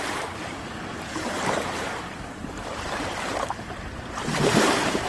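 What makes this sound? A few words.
waves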